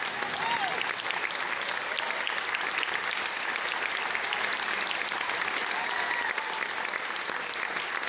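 Audience applauding steadily, a dense patter of many hands clapping, with a couple of brief voices calling out over it.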